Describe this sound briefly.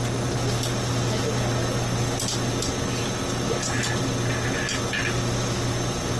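Scattered light clicks of a ball-end hex driver working the screws that hold the upper heated plate to the rheometer head, over a steady low hum of lab equipment.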